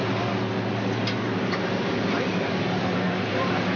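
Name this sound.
race car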